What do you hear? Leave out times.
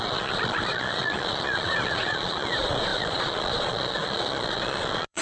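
Marsh ambience.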